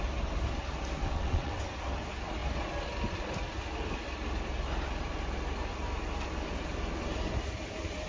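Steady low rumble of a vehicle engine running, with a faint hiss above it.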